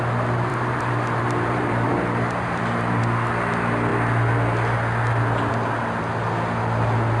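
Steady low mechanical hum with a few faint steady tones above it and a hiss over it.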